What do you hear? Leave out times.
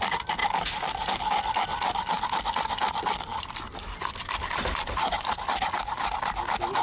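Handheld plastic scale-collecting fish scaler scraped in rapid back-and-forth strokes along the side of a large bass, rasping the scales off.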